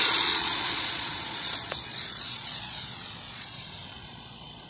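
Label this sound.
ducted fan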